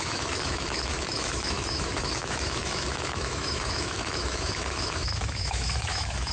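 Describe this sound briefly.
Light rain pattering on the tent, with irregular drops ticking on the fabric.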